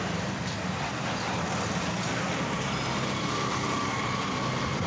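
Steady street traffic noise, a constant rumble of passing motor vehicles, with a faint held tone in the second half.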